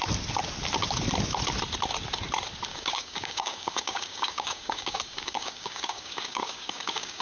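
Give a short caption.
Curly mare's hooves clip-clopping on a paved road in a steady, even rhythm as she pulls a cart.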